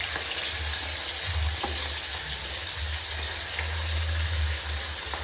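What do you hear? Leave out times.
Fish pieces sizzling steadily as they shallow-fry in hot oil in a steel kadai.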